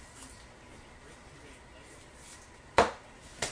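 Trading cards being handled in clear plastic sleeves and top loaders on a table: a faint plastic rustle, then two sharp taps about half a second apart near the end as cards are set down.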